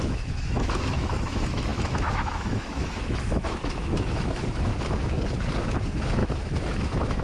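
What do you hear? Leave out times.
Wind buffeting the microphone during a fast mountain bike descent, a steady low rumble from the ride over the dirt trail, broken by scattered knocks and rattles of the bike over bumps.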